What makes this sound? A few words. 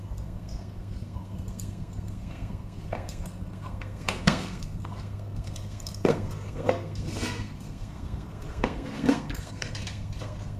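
kitchen utensils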